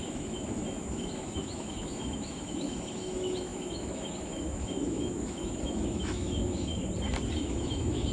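Insects chirping in a steady rhythm, about two or three chirps a second, over a steady high whine and a low noisy background.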